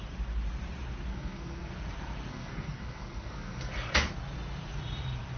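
Steady low rumble of a running engine, with one sharp click about three and a half seconds in as the emergency stop mushroom button on a generator ATS-AMF control panel is worked by hand.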